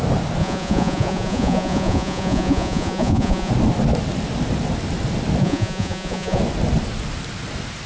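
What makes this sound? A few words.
thunder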